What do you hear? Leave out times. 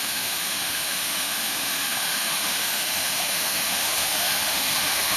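Waterfall: water pouring in several thin streams down a stone wall into a shallow pool, a steady rushing that grows steadily louder throughout.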